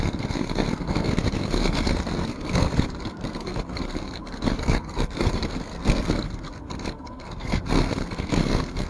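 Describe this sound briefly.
Wind buffeting the microphone while riding a bicycle, heard as a low, uneven rumble with a few knocks.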